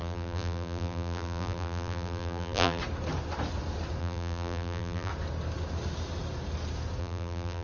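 Pork ribs sizzling on a barbecue grill grate, a steady hiss. A barbecue fork moving the racks makes a sharp clank on the grate about two and a half seconds in, with a few lighter clicks around it.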